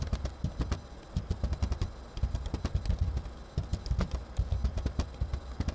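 Typing on a computer keyboard: a quick, irregular run of keystroke clicks with dull thumps as a short phrase is typed.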